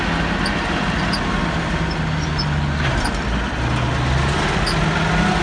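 KhTZ T-150 tractor's V8 diesel engine running under way, heard from inside the cab. The engine note drops about three seconds in, then rises again.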